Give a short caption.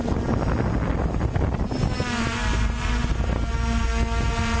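DJI F550 hexacopter's six electric motors and propellers whining close to the on-board microphone, the pitch sweeping up and down several times as the throttle changes.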